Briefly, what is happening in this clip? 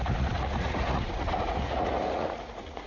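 Wind buffeting the microphone and tyres rumbling over a dirt trail on a mountain bike descent, with scattered knocks from bumps.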